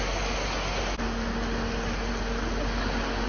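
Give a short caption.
A moving boat.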